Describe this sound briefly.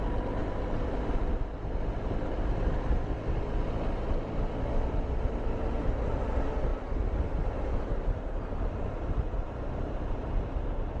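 Triumph Tiger Explorer 1200's three-cylinder engine running as the bike rides along, over a steady low rumble of wind and road noise.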